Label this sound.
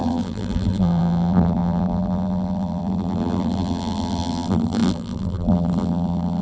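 car engine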